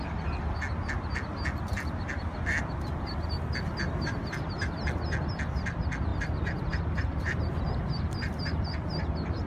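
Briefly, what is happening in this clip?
Ducklings peeping rapidly, high and shrill.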